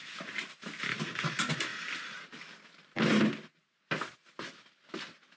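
Cardboard box and packaging being handled, rustling and scraping, then one sharp knock about three seconds in. After it come short footsteps on a concrete walk, about two a second.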